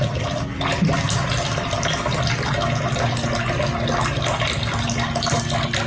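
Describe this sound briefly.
Kitchen tap running a thin, steady stream of water into a stainless steel sink.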